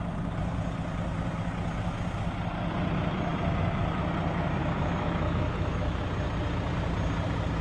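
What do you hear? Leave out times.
Diesel engine of a Greyhound motor coach idling with a steady low hum.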